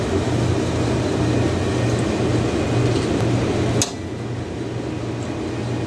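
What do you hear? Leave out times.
Steady low hum and hiss of equipment in a small room.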